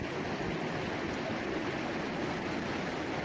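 Fast-flowing river water rushing over a shallow, rippled stretch: a steady, even rush.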